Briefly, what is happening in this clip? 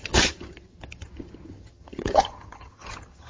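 Hands unboxing surprise-egg toys: a plastic egg and a paper wrapper being handled and torn open, with small sharp clicks and taps throughout.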